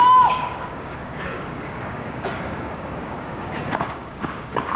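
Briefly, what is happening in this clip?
Tennis rally on a grass court.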